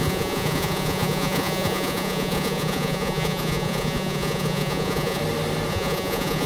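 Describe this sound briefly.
Heavy-equipment diesel engine running at a steady speed with a constant hum and no revving.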